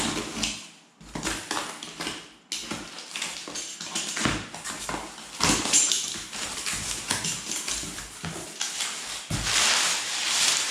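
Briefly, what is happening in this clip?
Cardboard parcel being opened by hand: packing tape cut and pulled, cardboard flaps knocked open.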